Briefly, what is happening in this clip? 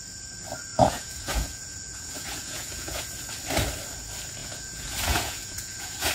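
Footsteps crunching through dry leaf litter and brushing through undergrowth, irregular.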